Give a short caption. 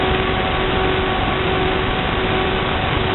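Steady hiss of static from the audio channel of an FPV quadcopter's analog video-link recording, with a faint hum of a few steady tones that fade in and out. The tones do not change pitch as the quad dives and rolls, so this is link noise rather than the motors.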